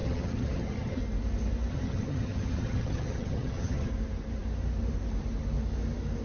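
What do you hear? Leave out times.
Tugboat's diesel engines running steadily, a low drone with a faint hum on top, heard on board.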